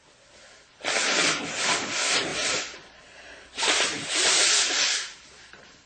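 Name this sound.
nose blowing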